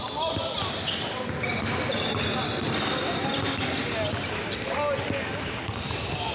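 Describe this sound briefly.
A basketball dribbled on a hardwood gym floor, sharp bounces amid the chatter and calls of players and onlookers echoing in a large gym.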